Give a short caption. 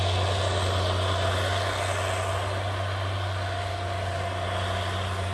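Tigercat M726E tracked forestry mulcher working: its diesel engine runs steadily under load as a low drone, with a higher steady whine above it while the mulching head grinds brush.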